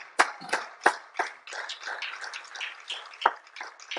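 Irregular hand claps from a few members of a small congregation applauding, several sharp claps a second at uneven spacing.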